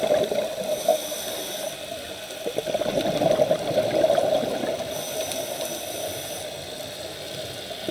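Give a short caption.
Scuba regulator breathing, heard underwater.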